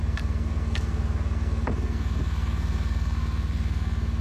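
An engine idling steadily with a fast even pulse. Over it come several sharp snips from bypass loppers cutting dead twigs in the first two seconds.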